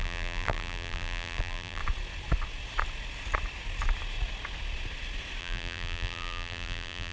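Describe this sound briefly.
Outdoor beach ambience.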